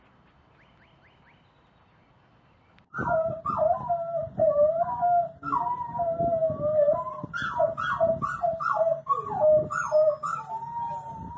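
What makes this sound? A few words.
dog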